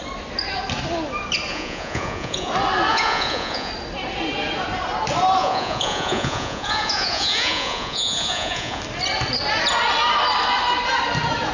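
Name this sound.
volleyball game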